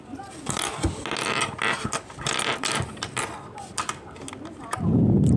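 Small plastic Kinder toy parts and a paper slip being handled close up: a run of irregular clicks and crackles as the pieces are pressed together. A louder, dull rubbing rumble of hands against the surface comes in near the end.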